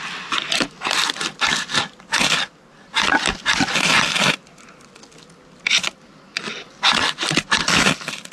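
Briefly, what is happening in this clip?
Dry tinder and kindling being scraped and crumpled by hand while a campfire is being lit.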